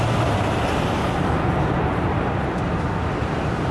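Steady low road and engine noise heard inside the cabin of a moving Rolls-Royce.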